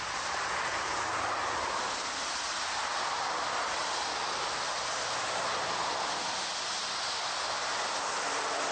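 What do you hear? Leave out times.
Twin-engine jet airliner at takeoff thrust on its takeoff roll down a wet runway: a steady rush of engine noise mixed with the hiss of spray thrown up by the tyres.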